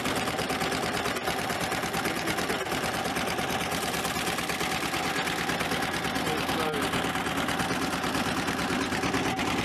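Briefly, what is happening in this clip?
A small wooden river boat's engine running steadily under way, a rapid, even chugging.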